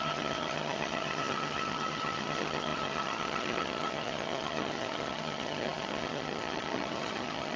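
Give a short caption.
Steady running noise of machine-shop machinery, with a constant mid-pitched whine on top that fades in and out.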